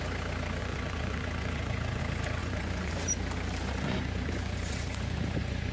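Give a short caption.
A sharp knock.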